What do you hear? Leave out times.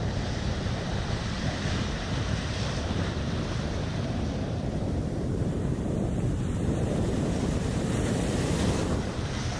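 Wind buffeting the microphone over the steady wash of sea surf.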